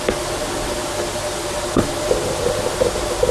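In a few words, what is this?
clicks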